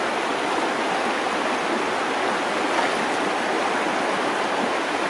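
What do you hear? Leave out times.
Shallow stream running over stones: a steady rush of water.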